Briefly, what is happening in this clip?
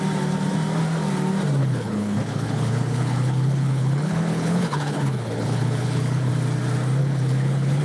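Rally car's engine, heard from inside the cabin, running hard at speed, its note climbing and falling several times as the driver works the throttle.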